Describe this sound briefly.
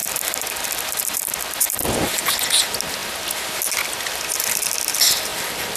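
Light metallic clicks and clinks in scattered clusters.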